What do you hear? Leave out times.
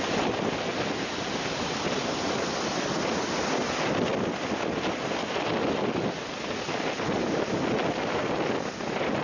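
Rough surf breaking and rushing ashore, with strong wind blowing over the microphone: a loud, steady wash of noise that swells slightly as the waves come in.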